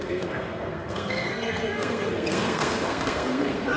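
Badminton players' court shoes squeaking on the sports hall floor, several short high squeaks from about a second in, with a sharp racket hit on the shuttlecock midway. Voices in the background.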